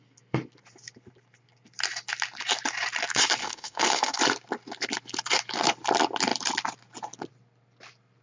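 Foil wrapper of a soccer trading card pack being torn open and crumpled: a dense run of crinkling and crackling from about two seconds in until about seven and a half seconds, with a few faint card clicks around it.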